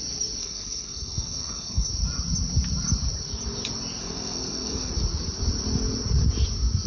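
Crickets singing in a steady high-pitched drone. From about one and a half seconds in, an irregular low rumble rises over it and becomes the loudest sound.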